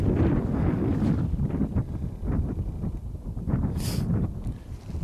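Wind buffeting the microphone: an uneven low rumble, with a brief hiss about three and a half seconds in.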